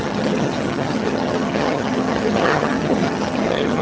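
Steady low hum of a ferry's machinery, heard on its open deck, with wind on the microphone.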